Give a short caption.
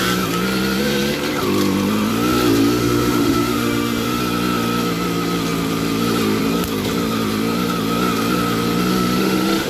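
Dirt bike engine running under way on a trail, its pitch rising and falling again and again as the throttle is opened and closed.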